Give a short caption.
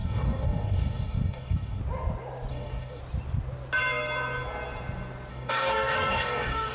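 A ring of five Ambrosian church bells tuned E, F#, G#, A and B, cast by the Capanni foundry except the A, heard in a concerto. The bells sound one at a time in an irregular sequence.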